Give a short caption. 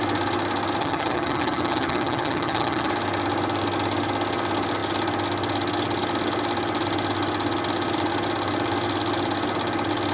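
Film projector running with a steady mechanical whir.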